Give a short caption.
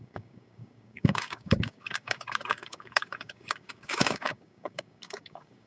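Clattering and clicking of hard objects being handled: a few scattered clicks.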